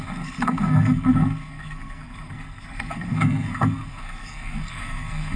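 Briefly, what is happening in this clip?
Steady low rumble and wind noise on the microphone aboard a small fishing boat at sea.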